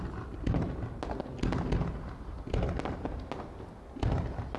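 Fireworks going off in quick, irregular succession: about a dozen sharp bangs, each with a short echo.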